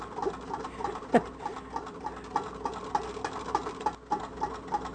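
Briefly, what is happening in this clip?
Homemade tin-can Stirling engine running.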